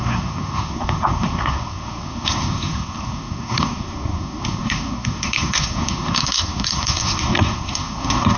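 Irregular sharp clicks and crackles as a butane utility lighter is held to a burning dead cockroach: a couple of single clicks, then from about halfway through a denser run of several a second.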